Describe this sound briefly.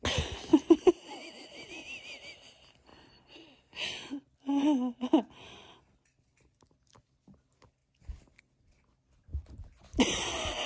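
Pomeranian puppy making wheezy, snorting breaths and a few short grunts while being petted.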